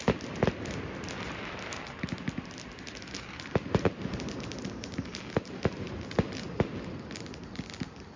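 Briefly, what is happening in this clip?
Fireworks going off: the fizzing hiss of ground spark fountains, with frequent sharp cracks and pops scattered through it.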